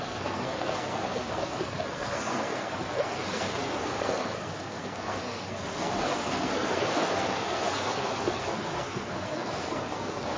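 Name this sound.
waves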